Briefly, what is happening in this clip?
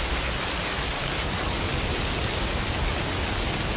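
Steady, even noise like rain falling, with no distinct events.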